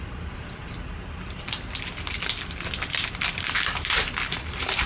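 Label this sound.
foil wrapper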